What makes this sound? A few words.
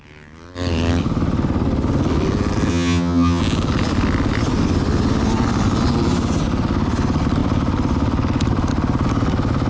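dirt bike engine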